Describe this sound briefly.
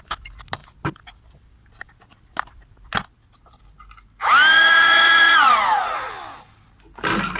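Small plastic clicks and taps as a screwdriver works the battery cover of a Henry Mini desk vacuum.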